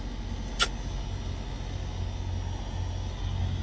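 Steady low rumble of a Peterbilt semi truck's diesel engine idling, heard inside the cab, with one short click a little under a second in.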